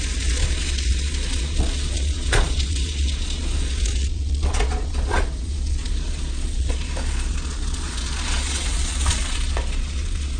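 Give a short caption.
Omelet frying in a nonstick pan, a steady sizzle with louder stretches as toppings go in, over a constant low hum.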